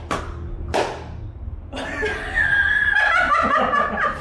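Two sharp smacks near the start, then several people break into laughter about halfway through, loud, in quick pulses.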